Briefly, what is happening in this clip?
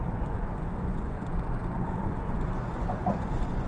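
A lighter being worked by thumb in cupped hands, with small clicks as it is struck, over a steady low outdoor rumble.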